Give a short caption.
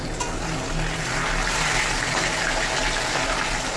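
Fish frying in hot oil in a kadai, a steady sizzle, over the steady rush of a kitchen cooking fan, with a few light scrapes of the spatula as the pieces are turned.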